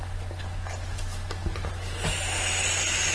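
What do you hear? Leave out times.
Vape device being drawn on.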